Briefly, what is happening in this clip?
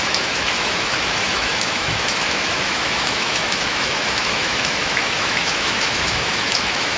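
Steady rain falling on forest leaves and ground, a continuous even patter with scattered individual drops ticking sharply.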